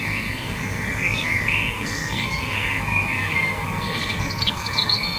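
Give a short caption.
Dawn chorus: many songbirds singing and chirping at once in overlapping short phrases, over a faint steady low background hum.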